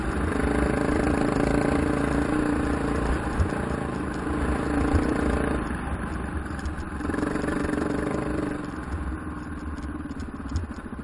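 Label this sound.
motorcycle engine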